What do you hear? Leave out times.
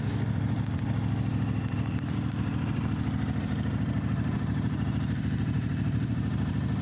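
Ducati Multistrada 1260 Enduro's 1262 cc Testastretta DVT V-twin engine idling steadily.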